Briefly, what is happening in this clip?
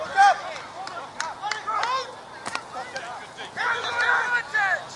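Rugby players shouting short calls to one another across the field during play, several voices overlapping in quick, wordless bursts.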